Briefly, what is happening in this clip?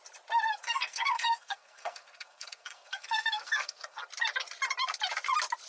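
Hard plastic toy track pieces clicking and knocking as they are handled and fitted together, mixed with many short, wavering high squeaks or chirps.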